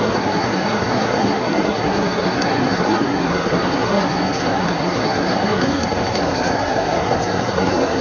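Steady low rumble and din of a busy railway station platform beside a standing passenger train, with a faint high steady whine over it.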